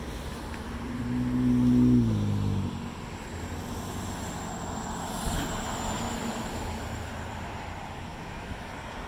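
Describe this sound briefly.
Road traffic passing on a city boulevard: a steady run of cars going by.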